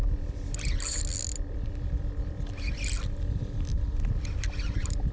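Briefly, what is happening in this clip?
Spinning reel drag buzzing as a hooked fish takes line.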